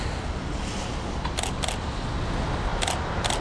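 Canon EOS 60D DSLR shutter firing: four sharp clicks in two quick pairs, about one and a half seconds in and again about three seconds in. Under them runs a steady low rumble of wind on the microphone and traffic on the wet road.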